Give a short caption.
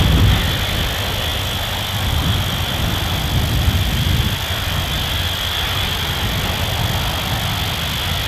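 Military jet engine noise.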